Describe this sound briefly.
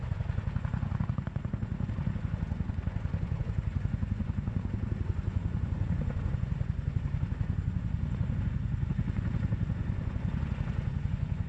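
CH-47F Chinook tandem-rotor helicopter hovering low: the steady, rapid thudding chop of its two three-bladed rotors over the running of its twin turboshaft engines.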